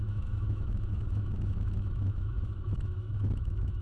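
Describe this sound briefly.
Toyota Corolla XRS's 1.8-litre four-cylinder engine running with road noise, heard from inside the cabin as a steady low rumble.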